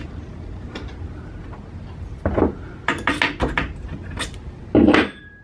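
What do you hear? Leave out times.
Irregular clicks, clinks and taps of a punch and small metal parts as the trigger-group pins are worked back into a Remington 11-87 shotgun's receiver.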